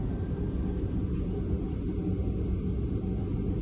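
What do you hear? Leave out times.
Jet engines of a Tu-204 cargo airliner running on the ground.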